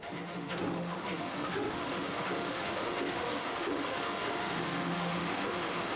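Black domestic sewing machine running steadily, stitching through layered fabric, with a fast, even run of needle strokes that starts a moment in.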